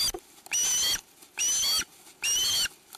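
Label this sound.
osprey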